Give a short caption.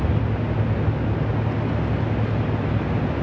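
Steady rushing room noise with a low hum and no voices: the ambient noise of a large mosque prayer hall.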